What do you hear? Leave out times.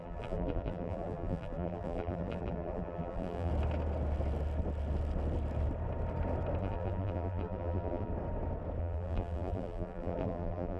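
Side-by-side UTV engine running under way on a dirt trail, its low note shifting up and down several times as the speed changes, with a steady rumble and crackle of tyres on dirt and gravel.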